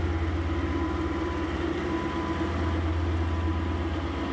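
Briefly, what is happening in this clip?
KiwiRail DL-class diesel-electric locomotive idling close by.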